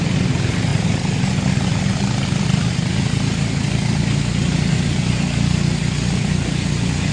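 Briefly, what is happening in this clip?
Boat engine running steadily at speed, a constant low hum, mixed with water rushing past the hull through river rapids.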